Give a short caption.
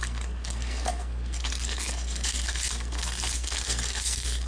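Plastic wrappers of 2019 Bowman Chrome baseball card boxes and packs being crumpled and torn open by hand.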